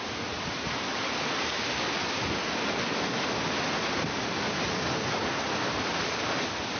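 Surf washing onto a sandy, rocky beach: a steady hiss of breaking waves that swells and eases slightly.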